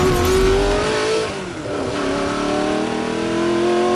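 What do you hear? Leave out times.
Car engine accelerating hard through the gears.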